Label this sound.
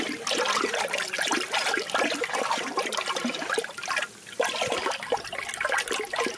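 water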